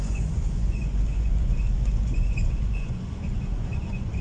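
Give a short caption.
Inside a moving vehicle: steady engine hum and tyre rumble while driving.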